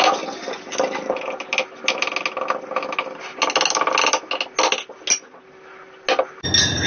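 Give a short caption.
Kitchen utensil sounds: a metal spoon scraping and tapping as crushed biscuit crumbs are pushed off a ceramic plate into a glass baking dish, many small clicks and scrapes.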